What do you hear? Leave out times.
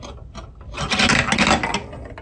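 Balls rolling along a plastic block marble-run track: a faint steady rolling rattle, broken by several short louder clatters as they drop through funnels and chutes.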